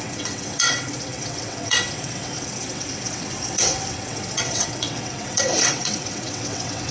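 A metal slotted spoon stirring cauliflower and potato curry in a pot, knocking sharply against the pot about eight times, the loudest about three and a half seconds in. A low steady sizzle of the curry cooking runs underneath.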